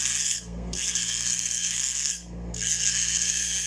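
A G-Luck one-ball-bearing spinning reel cranked by hand in short runs, its rotor and gears turning with a fast, even clicking rattle. One run stops about half a second in, and two more follow, each about a second and a half long with a brief pause between.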